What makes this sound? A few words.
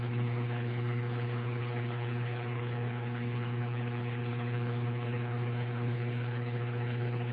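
radio receiver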